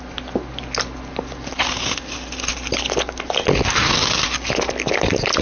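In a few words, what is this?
dog chewing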